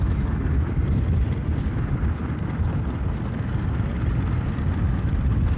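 Wind buffeting the microphone: a steady low rumble that rises and falls slightly.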